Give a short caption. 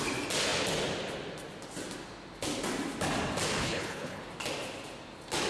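Boxing gloves hitting focus mitts in fast combinations.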